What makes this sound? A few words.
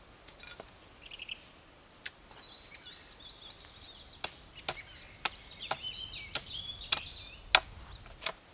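hatchet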